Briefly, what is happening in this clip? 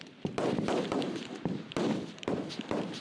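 Many F-Class target rifles firing along a long firing line.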